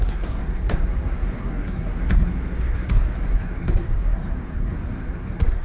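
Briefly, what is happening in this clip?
Computer keyboard typing: irregular key clicks in short clusters with pauses between them, over a faint steady low hum.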